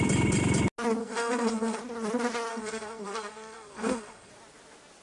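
BSA Bantam's single-cylinder two-stroke engine running, cut off abruptly about a second in. Then a housefly buzzing, its pitch wavering, with a brief louder buzz near four seconds before it fades.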